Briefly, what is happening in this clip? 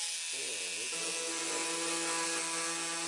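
Handheld rotary power tool cutting through the fiberglass nose of a model jet fuselage. The motor runs at a steady high note, and several times the note drops away briefly into a rougher grinding as the cutter bites.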